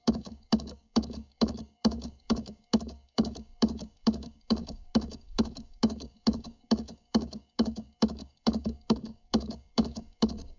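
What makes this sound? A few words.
fish thumper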